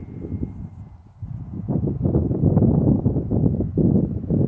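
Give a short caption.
Electric RC model plane, an E-flite Carbon-Z Cub, flying overhead: a thin motor-and-propeller whine that slowly slides up and down in pitch as it passes.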